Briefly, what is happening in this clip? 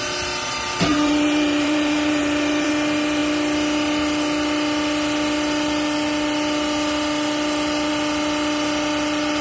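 Hydraulic power unit of a vertical clothes baler running with a steady hum.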